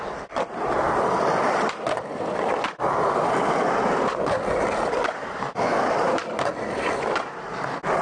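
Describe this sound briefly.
Skateboard wheels rolling on concrete, with repeated sharp clacks of the board popping and landing and the nose and front truck grinding along a wooden ledge. These are nose-blunt slides done over and over.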